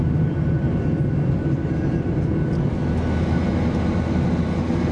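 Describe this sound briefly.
Steady cabin noise of a Boeing 737-800 in flight: the drone of its CFM56-7B turbofan engines and rushing airflow, a deep hum with a few steady tones on top.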